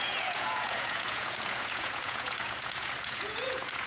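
Audience applauding: many hands clapping in a dense patter that eases slightly toward the end.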